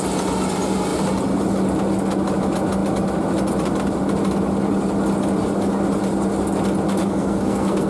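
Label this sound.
locomotive horn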